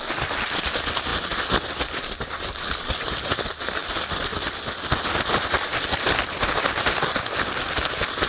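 Plastic bag crinkling and rustling as fish are shaken and mixed in it with flour for frying, a steady run of crackly rustling with small clicks.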